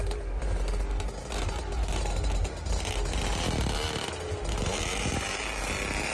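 Small two-stroke drag-racing motorcycles revving hard, their engines rising and falling in pitch, loudest a few seconds in as a pair of bikes launches from the start line.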